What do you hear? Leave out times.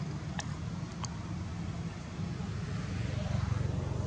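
Steady low rumble of motor noise with a few faint clicks.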